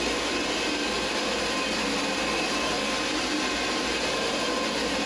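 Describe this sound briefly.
Corded electric carpet-cleaning machine running steadily as it is pushed back and forth over low-pile commercial carpet.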